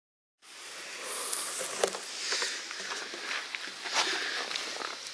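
Dead silence for about a second, then quiet outdoor ambience with scattered rustles and sharp clicks, typical of footsteps and movement in forest leaf litter, and a brief high arching chirp near the middle.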